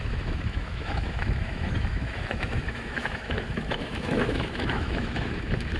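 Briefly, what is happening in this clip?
Mountain bike riding downhill on a dirt singletrack strewn with pine needles and volcanic rock. The tyres roll with a continuous noise, and frequent rattles and knocks from the bike come as it goes over bumps.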